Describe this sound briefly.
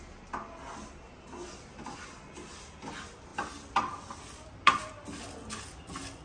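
Wooden spatula stirring and scraping whole coriander seeds as they dry-roast in a non-stick frying pan, the seeds rattling against the pan.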